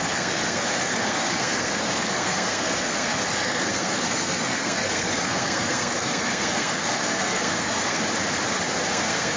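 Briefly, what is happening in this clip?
Small waterfall cascading over rocks into a mountain stream: a steady, unbroken rush of water.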